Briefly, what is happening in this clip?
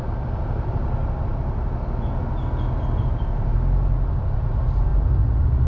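A vehicle running steadily.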